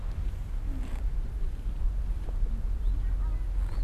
knuthenborg, safari park, donkeys eating meadow
inside the safari park area, wild donkeys eating meadow on a wide meadow - some visitors walking around talking
international sound scapes - topographic field recordings and social ambiences
8 September, 12:15